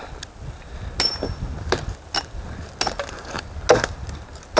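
A hatchet or small axe chopping into a log: about six separate sharp strikes, roughly a second apart, some with a brief metallic ring.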